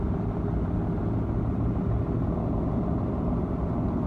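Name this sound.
vehicle engine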